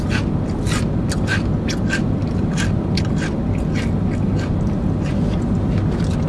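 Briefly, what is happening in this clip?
A person chewing crunchy chips with the mouth close to the microphone.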